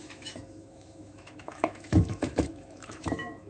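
Raw, wet chicken wings dropped into a bowl of seasoned cornflour: several soft, wet thuds one after another, starting about halfway through.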